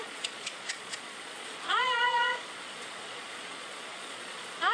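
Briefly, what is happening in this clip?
Steady heavy monsoon rain.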